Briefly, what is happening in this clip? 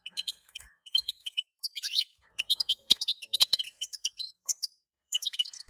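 European goldfinch twittering in fast, dense runs of chirps and trills: the 'betbeta' chatter that goldfinch keepers play to rouse a male to sing. A few low thumps sound at intervals.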